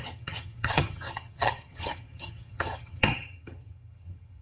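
A metal spoon scrapes thick ga'at porridge dough off a wooden stirring stick and against the pot: a string of scrapes and knocks, the sharpest about a second in and just past three seconds, then fainter.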